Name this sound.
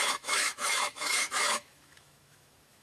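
hand saw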